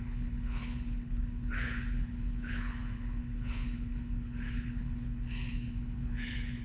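A woman breathing out hard through her nose and mouth, one short exhalation about every second, in time with the reps of a toe-reach crunch.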